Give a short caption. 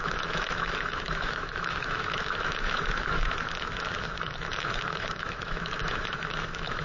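Steady rain with many small ticks of drops striking close to the microphone, as they land on the camera.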